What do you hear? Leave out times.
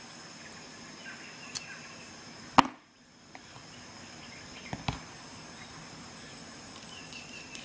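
Irregular sharp clicks and clacks of small metal hand tools being handled: driver bits, a bit holder, a ratchet and an extender knocked and fitted together.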